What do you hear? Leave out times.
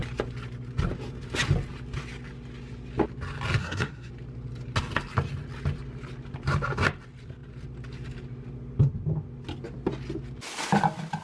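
Kitchen prep clatter: bok choy and its plastic wrap being handled, with scattered sharp taps and clicks.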